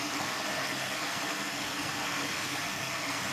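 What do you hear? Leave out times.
Band sawmill running and sawing through a log: a steady, even noise with a faint motor hum beneath it.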